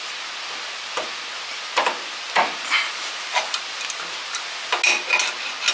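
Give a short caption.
Hand wrench working the bolts and jam nuts on a steel tractor implement bracket: irregular metallic clicks and clinks, some in quick runs of several clicks.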